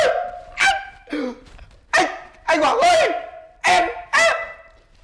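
A man wailing in exaggerated, mock crying: a run of about six high, wavering cries with short breaks between them.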